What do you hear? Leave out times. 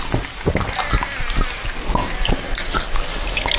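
Close-up eating of a large block of cola-soaked freezer ice: many sharp crackles and clicks of the ice as it is bitten and sucked, with wet slurps and cola dripping back into the bowl.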